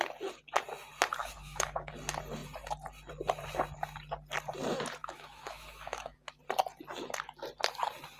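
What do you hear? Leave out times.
Close-miked chewing and biting of Mosul-style meat qalya with Iraqi flatbread: a string of irregular wet mouth clicks, smacks and small crunches.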